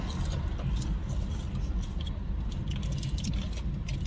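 Scattered small clicks and rustles of eating and handling takeout food and its wrappers, over a steady low in-car hum.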